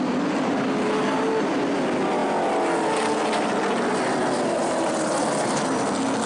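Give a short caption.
A pack of racing pickup trucks' engines running hard at full throttle, several engine notes rising and falling over one another as the trucks race together.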